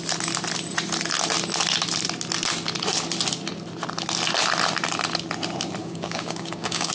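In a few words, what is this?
card pack wrapper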